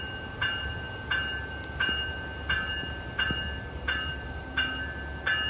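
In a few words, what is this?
locomotive bell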